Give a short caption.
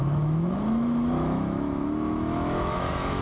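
Lexus IS-F's V8 running at track speed under heavy wind and road noise.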